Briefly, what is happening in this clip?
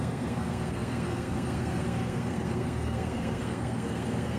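Sendai Subway Tozai Line linear-motor train running through a tunnel, heard from inside the leading car: a steady running rumble.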